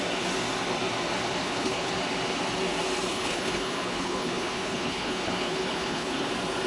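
Steady background hiss with a faint low hum underneath, unchanging throughout, like a fan or air conditioner running in a room.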